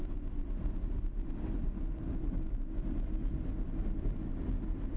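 Car driving at road speed, heard from inside the cabin: a loud, steady rumble of engine and tyre noise.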